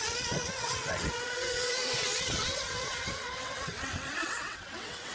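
Radio-controlled off-road buggies racing on a dirt track, their small engines revving up and down in pitch as the cars accelerate and brake through the course.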